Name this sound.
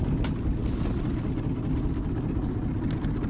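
boat engine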